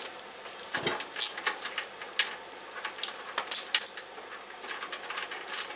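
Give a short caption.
Irregular metallic clicks, clinks and light knocks of hand tools and parts being handled on a cast-iron engine, a few louder clanks among them.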